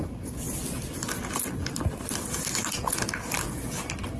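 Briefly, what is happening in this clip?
Guinea pig eating, crunching its food in bursts of small crisp clicks.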